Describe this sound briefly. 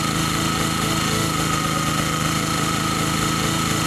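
Portable generator's engine running at a steady speed, with a thin steady high whine over its drone.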